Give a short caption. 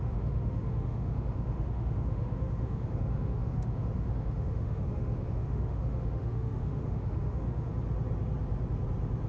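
Steady drone of a Kenworth T680 semi truck cruising at highway speed, heard from inside the cab: low engine hum mixed with road and tyre noise.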